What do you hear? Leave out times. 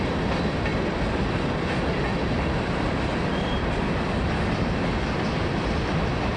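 Enclosed autorack freight cars rolling past close by, their wheels running on the rails in a steady, loud noise.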